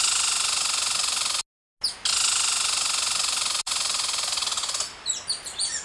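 Squirrel calling: a long, rapid, raspy chatter that breaks off briefly about one and a half seconds in and then resumes, followed near the end by a string of short, high chirps.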